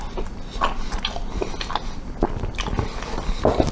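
A person chewing a mouthful of pizza with the mouth close to the microphone: scattered wet mouth clicks and smacks, with one sharper click a little before the end.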